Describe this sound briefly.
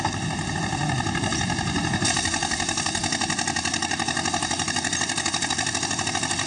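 Engine-driven quarry machinery running steadily with a fast, even pulsing beat.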